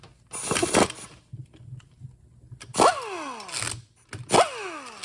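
Handheld pneumatic (air) tool run in short bursts on the bolts of a 4R70W transmission pump: a brief burst about half a second in, then two more near the end, each starting sharply with a whine that falls in pitch.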